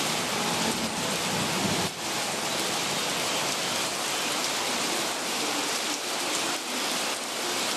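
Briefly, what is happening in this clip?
Torrential rain pouring down onto the tracks and the station roof: a loud, steady downpour hiss.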